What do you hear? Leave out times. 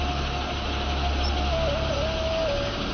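Low, steady engine rumble from idling diesel coaches, with a thin wavering tone that steps up and down above it.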